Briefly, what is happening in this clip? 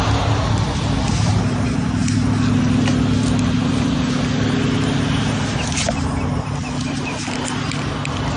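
An engine running steadily with a low, even hum.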